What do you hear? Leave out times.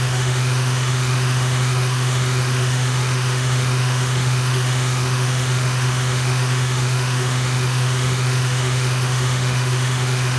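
Beechcraft King Air C90 twin turboprop in steady flight: a constant low propeller drone under a broad rush of wind noise over the outside-mounted camera, unchanging in level.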